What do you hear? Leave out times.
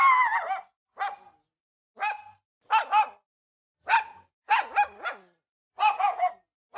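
A dog growls briefly.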